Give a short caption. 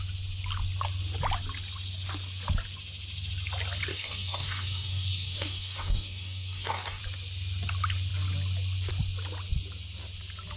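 Canoe paddle strokes: water splashing and dripping off the paddle blade.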